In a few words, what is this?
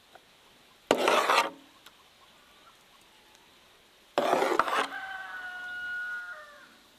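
spoon scraping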